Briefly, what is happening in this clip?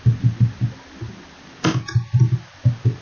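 Typing on a computer keyboard: a quick run of dull keystroke taps.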